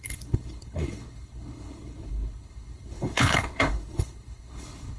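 Hands handling small plastic fishing-line spools on a tabletop: a few light knocks and clicks, the loudest pair about three and a half seconds in.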